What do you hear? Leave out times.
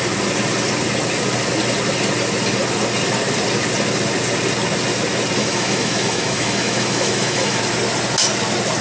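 Aquarium filter running: steady water and air noise with a low hum.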